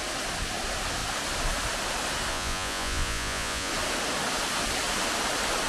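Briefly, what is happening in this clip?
Rushing water of the Weisse Lütschine, a fast glacier-fed river.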